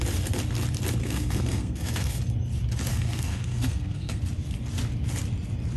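A basenji puppy digging with its paws in loose pine needles on top of plastic-wrapped pine straw bales: quick, irregular scratching and rustling of needles with crinkling plastic, over a steady low hum.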